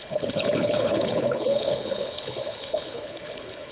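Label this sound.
underwater bubbles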